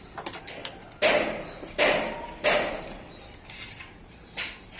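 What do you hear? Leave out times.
Small steel parts clinking and scraping as electric-planer blades, a steel ruler and hand tools are handled on a wooden workbench during a blade change: scattered sharp clinks.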